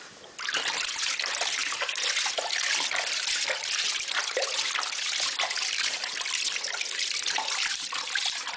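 Bathwater splashing and trickling in a plastic baby bathtub as hands wash a newborn, starting about half a second in and going on as a busy, steady patter of small splashes.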